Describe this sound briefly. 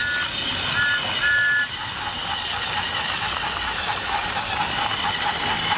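Battery-powered Thomas Trackmaster toy engine running on plastic track: a steady small-motor whine with the wheels rattling fast along the rails.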